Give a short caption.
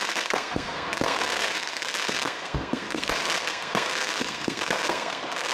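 Fireworks display firing shot after shot.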